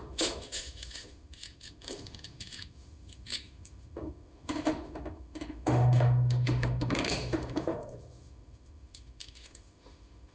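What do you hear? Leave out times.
Small clicks, taps and rattles of hand work on small metal parts: a battery cable's ring terminal and nut being fitted onto the stud of a battery kill switch.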